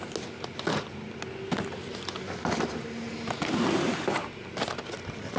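Cardboard trading-card boxes being handled and set down on a table: scattered light knocks and taps, the loudest about half a second in, with a brief scraping slide near the middle.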